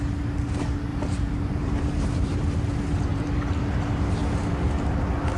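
Road traffic on a bridge overhead: a steady low rumble with a constant hum and no distinct passes.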